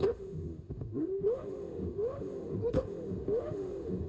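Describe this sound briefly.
Subaru WRX STI hatchback, stationary, with its engine blipped over and over.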